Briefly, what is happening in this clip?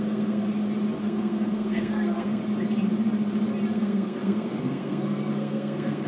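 Cabin sound of a 2007 Orion VII diesel transit bus under way.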